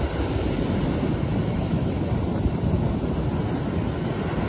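Large ocean waves breaking and churning on a sandy shore, a steady rumbling roar, with wind rumbling on the microphone.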